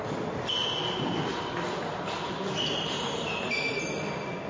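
Table tennis rally: the celluloid-type ball ticking sharply off the bats and table, each hit ringing briefly, about once a second, the loudest about half a second in, over the steady hubbub of a large sports hall.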